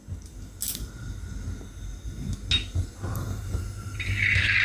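Whole cloves sizzling in hot ghee in an aluminium kadai on a gas stove. A few faint crackles come first, then a louder sizzling hiss about four seconds in that lasts around a second.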